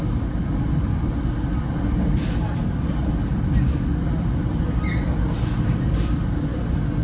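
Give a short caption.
Steady, loud rumble of an NJ Transit Comet V passenger coach running at speed, heard from inside the cabin.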